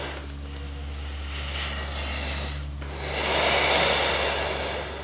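A woman breathing slowly and audibly while holding a yoga pose: a softer breath, then a louder, longer one starting about three seconds in.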